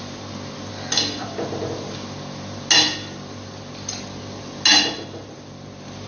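Metal tongs clinking against a stainless steel frying pan and strainer while fried fish balls are lifted out of hot oil: sharp clinks about two seconds apart, then a quick cluster of clinks near the end. A faint steady sizzle of the frying oil sits underneath.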